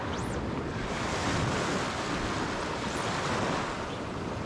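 Small surf waves washing onto a sandy beach, with steady wind noise on the microphone.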